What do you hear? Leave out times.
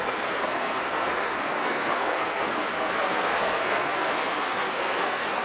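Steady rush of wind and road noise on a moving motorcycle, with no clear engine note.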